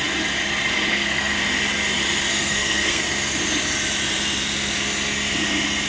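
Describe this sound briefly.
Steady low hum of workshop machinery.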